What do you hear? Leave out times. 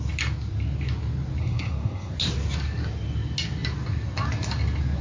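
Sharp clicks and snaps of a phone holder's small black clamp and ball-joint parts being pushed and fitted together by hand. There are about six clicks.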